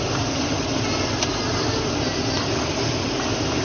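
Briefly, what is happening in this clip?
Steady cabin roar of a Boeing 737-800 in flight on approach, engine and airflow noise heard from a window seat over the wing.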